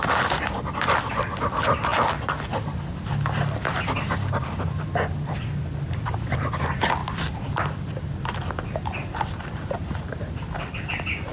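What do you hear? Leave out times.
Golden retriever panting, with scattered short sharp clicks.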